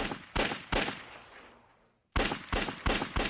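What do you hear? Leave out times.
Pistol gunfire.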